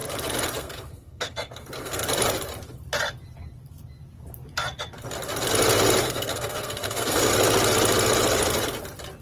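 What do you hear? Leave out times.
Sewing machine stitching a straight seam through pieced cotton quilt fabric.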